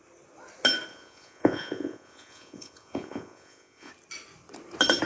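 Cutlery clinking against dishes: a handful of sharp clinks with a brief metallic ring, the strongest cluster near the end.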